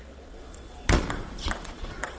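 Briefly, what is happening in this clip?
Table tennis rally.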